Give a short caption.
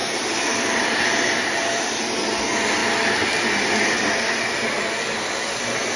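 Stick vacuum cleaner running on carpet with a steady whooshing hum.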